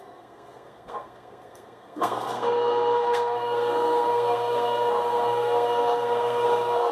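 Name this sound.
pipe threader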